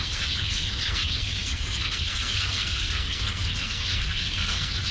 großbeeren, heinersdorf: mauerweg - borderline: berlin wall trail
elder tree attracting various birds (more and more and more)
borderline: october 1, 2011